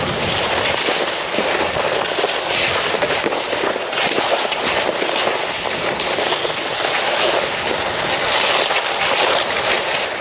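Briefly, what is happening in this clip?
Steady rushing wind noise on the microphone, swelling and easing in irregular gusts.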